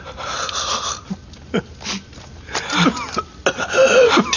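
A man's hoarse coughs and groaning breaths, louder near the end.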